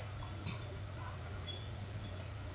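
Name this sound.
insect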